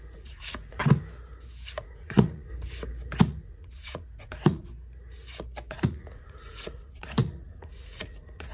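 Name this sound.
card pack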